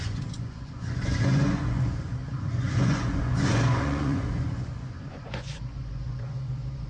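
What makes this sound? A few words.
truck engine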